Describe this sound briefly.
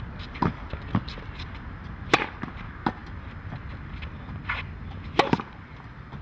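Tennis racket striking the ball in volleys at the net.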